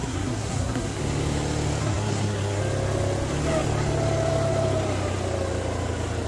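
ATV engines running steadily under way, a low hum that shifts pitch slightly about halfway through.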